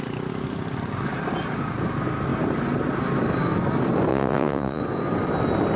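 Motorcycle engine running steadily while riding, its pitch shifting a little, mixed with wind rushing over the microphone.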